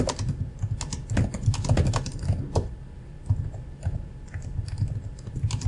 Doing a few typing speed tests on my 5-year-old dell laptop. Average WPM around 70, average accuracy around 96%. Recorded on TC Tonor microphone